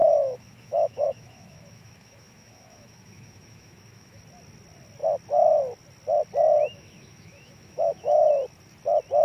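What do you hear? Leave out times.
Spotted dove cooing.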